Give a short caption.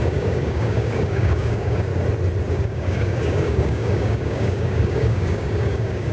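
Herzog ballast hopper cars of a freight train rolling past: a steady rumble of steel wheels on rail with a quick, continuous clicking over the rail joints.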